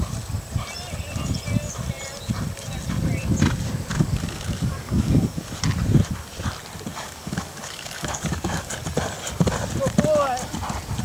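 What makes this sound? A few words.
horse hooves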